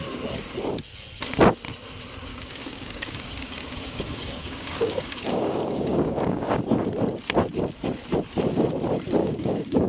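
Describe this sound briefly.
Mountain bike ridden fast on dirt singletrack.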